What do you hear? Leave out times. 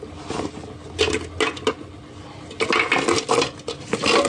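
Garlic cloves, shallots, candlenuts and chilies tipped from a plastic plate into an empty plastic blender jar: several bursts of light clattering knocks and clicks as they drop onto the blade and the plate knocks against the jar.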